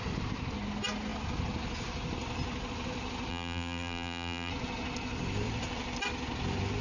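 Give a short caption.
Road traffic passing close by.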